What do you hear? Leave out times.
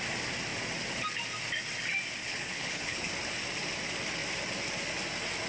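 Mahindra Arjun Novo 605 DI-i 4WD tractor's diesel engine running steadily under load as it drives a PTO rotavator through wet paddy mud, the engine note wavering slightly in pitch. The rotavator blades churn and splash the wet soil.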